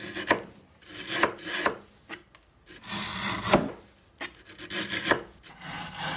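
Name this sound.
hand plane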